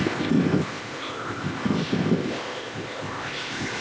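Outdoor street ambience: a steady hiss of passing traffic with a faint murmur of voices.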